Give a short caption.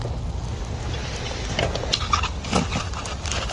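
Wood fire crackling, with scattered sharp pops and clicks.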